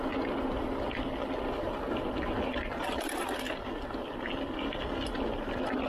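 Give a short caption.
Mountain bike rolling along a rough concrete road: a steady rush of tyre and wind noise with scattered clicks and rattles from the bike.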